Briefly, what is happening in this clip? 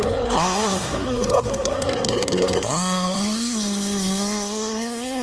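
The two-stroke petrol engine of a teal 1/5-scale 5B RC buggy, revving up and down under the throttle.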